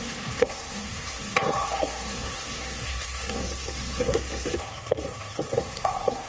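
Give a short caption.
Crushed ginger and garlic sizzling in hot oil in an aluminium pot, stirred with a wooden spatula that scrapes and knocks against the pot in short strokes. The paste is being sautéed to cook off its raw taste.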